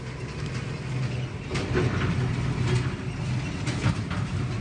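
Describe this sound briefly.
An engine idling: a steady low hum at one pitch.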